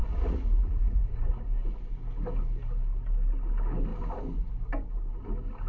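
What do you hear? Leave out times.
A boat running under way, heard as a steady deep rumble, with scattered knocks and clatter as crab pots and gear are handled on deck.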